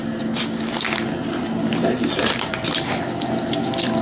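A child eating pancakes by hand: chewing and mouth clicks, with scattered small crackles and rustles as the pieces are torn and handled, over a steady low hum.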